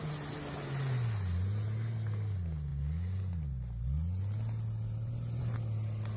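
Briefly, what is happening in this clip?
A 4x4 SUV's engine revving hard as it drives through deep mud, its revs rising and falling again and again with several quick dips.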